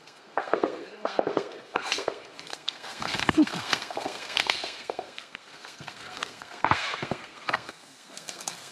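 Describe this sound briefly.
Small-arms firefight: scattered single shots and short bursts of gunfire.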